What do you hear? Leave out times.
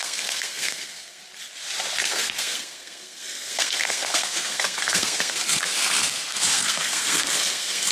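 Dry leaf litter and dead twigs crunching and crackling under footsteps, with a long dead branch dragged and snapping over the forest floor.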